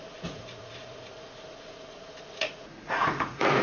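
Mostly quiet leather-trimming work with a faint tick early on; near the end a short rustle and then a sharp knock, the loudest sound, as the knife is set down on the cutting mat.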